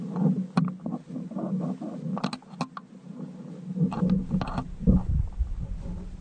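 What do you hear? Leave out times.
Muffled underwater sound picked up through a submerged GoPro's housing: a dull low rumble with irregular clicks and knocks as the magnet and its rope move in the well water.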